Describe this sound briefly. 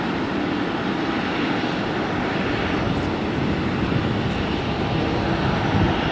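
Aircraft engines running: a steady noisy rumble with a held hum.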